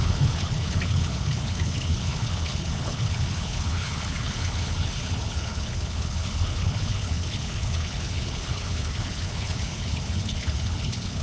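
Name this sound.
rain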